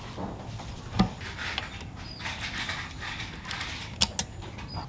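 Small metal clicks and light scraping from a hex driver working a set screw in an RC driveshaft's metal coupler: one click about a second in, scratchy turning noise, then two sharp clicks close together about four seconds in.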